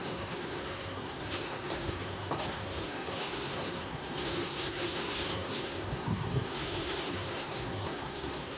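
Plastic wrapping rustling and crinkling in irregular bursts as it is pulled off a new mixer grinder and its jar, over a steady background hum.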